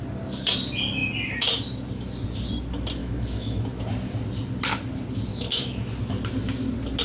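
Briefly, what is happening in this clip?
A crinkle-cut knife chops through a peeled potato onto a wooden cutting board.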